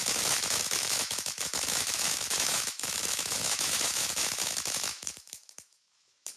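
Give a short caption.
Ground fountain firework spraying sparks with a steady hiss and rapid crackling.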